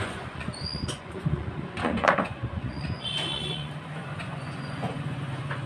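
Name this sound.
soldering iron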